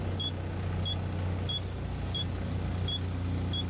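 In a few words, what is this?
truck engine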